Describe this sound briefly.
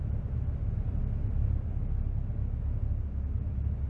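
Cessna 172's single piston engine and propeller droning steadily, heard inside the cockpit on final approach.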